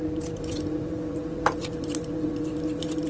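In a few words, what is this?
scissors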